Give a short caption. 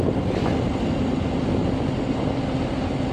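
Optare Solo SR single-deck bus on the move, heard from inside: a steady engine drone with road noise.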